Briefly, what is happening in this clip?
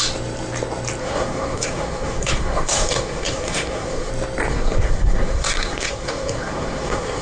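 Close-up eating sounds: chewing and biting into a loaded jalapeño cheddar sausage in a bun, with wet mouth smacks and scattered sharp clicks throughout.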